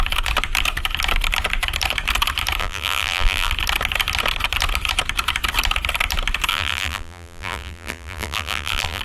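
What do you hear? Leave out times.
Typing on a home-built 60% mechanical keyboard with Gateron Black linear switches, lubed stabilizers and an aluminium plate in a plastic case: rapid, continuous keystrokes with short pauses now and then.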